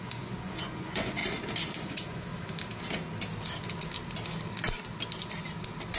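Whole white cumin seeds crackling in hot oil in a kadai, with a metal spatula scraping and tapping against the pan as they are stirred; the many small sharp clicks ride over a steady low hum, and there is one louder, longer burst shortly before the end.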